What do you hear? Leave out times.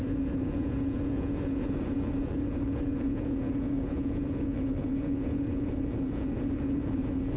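Jet ski engine running as the craft cruises over the water, a loud, steady drone that holds one pitch.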